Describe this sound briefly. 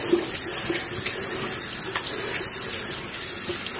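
Water running steadily, an even hiss.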